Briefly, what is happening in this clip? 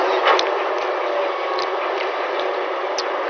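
Hyundai crawler excavator working.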